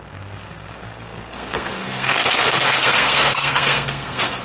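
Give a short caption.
A newspaper rustling and crinkling as it is lowered and set down on a table, with a few light clicks.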